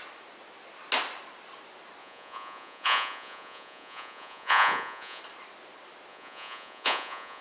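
Sharp plastic clicks and snaps from a hardwired smoke detector being handled while its battery-activation tab is worked at. There are five louder clicks a second or two apart and a few fainter ones between them.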